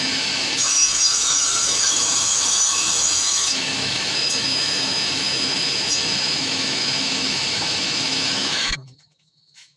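Sliding table saw running and cutting through a chipboard panel. The sound is louder and higher for about three seconds, starting about a second in, then runs steadily, and stops abruptly near the end.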